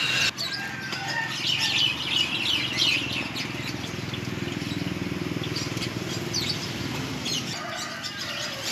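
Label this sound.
rooster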